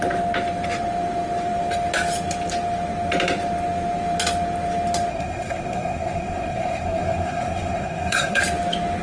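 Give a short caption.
A metal spoon knocking and clinking against a stainless steel pot as cooked potatoes are scooped out of it: about a dozen sharp separate knocks spread out.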